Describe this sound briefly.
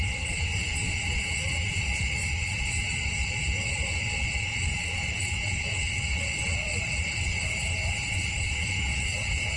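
Steady chorus of insects in the trees: a continuous shrill drone with a faster, evenly pulsing high call over it, and a low rumble underneath.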